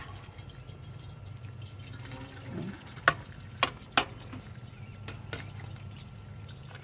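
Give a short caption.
A metal ladle scoops soft tofu curds and whey from a stainless steel stockpot, with faint pouring and dripping of liquid.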